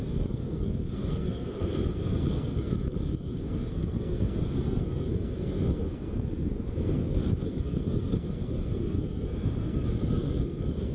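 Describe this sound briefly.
Motorcycle riding along a road: heavy wind rumble on the microphone, with the bike's engine and road noise beneath it.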